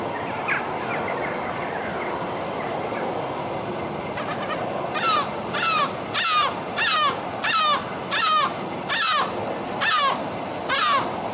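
A crow cawing about nine times in a row, roughly one short, falling caw a second, starting about halfway in, over a steady faint background hiss.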